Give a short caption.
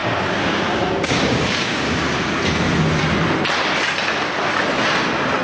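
Hockey game sounds in an echoing hall: several sharp stick hits and thuds over a steady din of play.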